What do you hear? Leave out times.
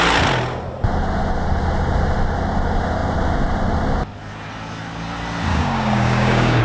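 Mercedes-AMG G 63's twin-turbo V8 running on the road, in several spliced takes that start and stop abruptly.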